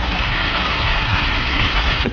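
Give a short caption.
Aerial fireworks display: a continuous barrage of shell bursts.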